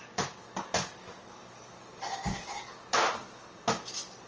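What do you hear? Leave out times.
A series of about a dozen sharp thumps and knocks at uneven intervals.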